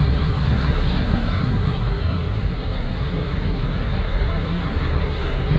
Zhongxing Rd., Jincheng Township - Walking in the Street
Walking in the Street, Traffic Sound